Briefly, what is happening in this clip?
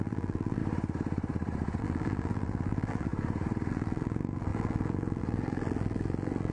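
Yamaha XT 660Z Ténéré's single-cylinder four-stroke engine running as the motorcycle is ridden.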